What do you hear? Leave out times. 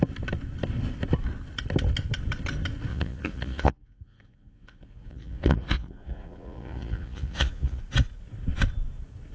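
Handling noise on a body-worn camera: clothing and paintball gear rubbing and knocking against it as the wearer crouches and moves, a dense run of scuffs and knocks over a low rumble.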